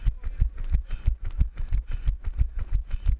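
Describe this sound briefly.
Wind rumbling on the microphone of a camera carried by a running person, with a rapid run of knocks from the camera jostling in the hand. It goes on steadily throughout.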